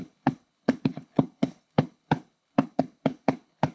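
A quick run of short, sharp taps, about fifteen in four seconds at uneven spacing.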